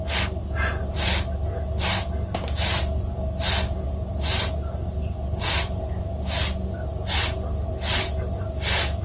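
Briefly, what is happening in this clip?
Short puffs of breath blown through a straw onto wet acrylic pour paint, spreading it into a bloom.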